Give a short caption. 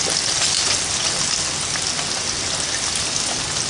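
Battered chicken pieces deep-frying in hot oil.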